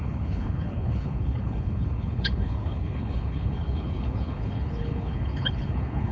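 A steady low rumble underlies a group of cats and kittens eating dry food, with a few faint, very short squeaks or clicks, one about two seconds in and a pair near the end.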